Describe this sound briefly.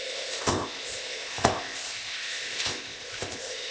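Grocery packages and bottles handled and set down on a wooden tabletop.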